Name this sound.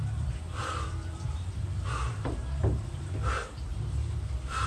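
breathing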